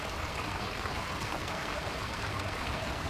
Cleveland Way, Whitby, UK - water flowing from a culvert ...
water flowing from a culvert ... SASS ... background noise ...